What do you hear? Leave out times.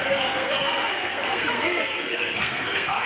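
Game sound from a youth basketball game on a hardwood gym court: the ball bouncing as it is dribbled, sneakers squeaking on the floor, and players and spectators calling out over a steady background of voices.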